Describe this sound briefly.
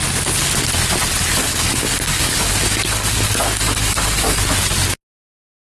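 Rain falling steadily, a hiss of rain with many scattered sharper drop taps.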